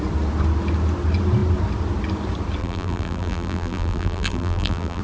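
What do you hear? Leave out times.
Someone eating with metal chopsticks from a plastic bowl.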